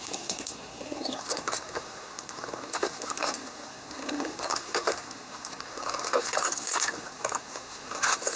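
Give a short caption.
Scattered taps, knocks and clicks of a wooden plank, a tape measure and marking tools being set down and handled on a wooden workbench.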